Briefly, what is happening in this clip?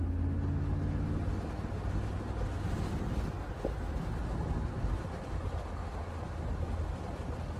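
Mercedes-Benz R129 SL driving, heard from inside the car.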